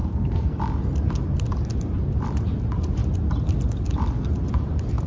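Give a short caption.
Gray squirrel gnawing and crunching a peanut in its shell close to the microphone.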